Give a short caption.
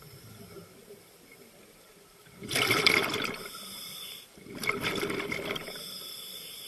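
A scuba diver's regulator exhausting bubbles underwater.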